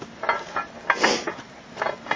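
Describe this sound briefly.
Trewhella monkey grubber hand winch being worked with its lever: metal clanks and clicks from the ratchet gear and lever, some with a brief ringing, coming in several irregular bunches.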